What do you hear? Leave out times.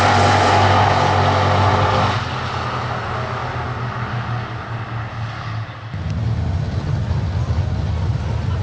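Drag-racing cars at full throttle on a drag strip.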